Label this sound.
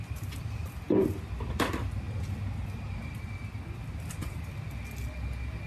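knock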